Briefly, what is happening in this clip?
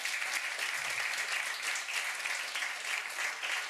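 Audience applauding at the close of a talk: many people clapping in a steady, dense patter.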